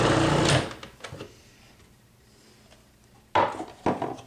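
Electric food processor running as its shredding disc grates cabbage, switched off about half a second in and spinning down. Near the end come a few sharp plastic clicks and knocks as the machine's lid and bowl are handled.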